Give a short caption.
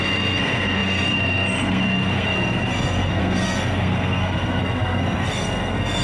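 Two electric passenger trains, a DB double-deck regional train and an ÖBB S-Bahn unit, rolling slowly past. Steel wheels squeal on the curve in a steady high whine that climbs a little in pitch, over a low hum.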